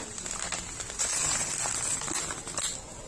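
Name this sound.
dishes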